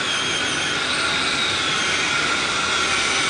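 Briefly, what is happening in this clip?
Steam locomotive hauling a train of Pullman coaches slowly past, with steam hissing and the coaches' wheels clicking over the rail joints.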